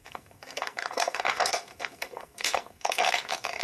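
Plastic toy packaging crinkling and crackling in irregular bursts as an action figure is worked out of its box tray.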